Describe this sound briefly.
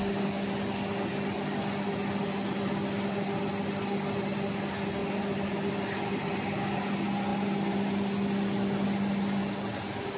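Paper-with-foil coextrusion lamination machine running.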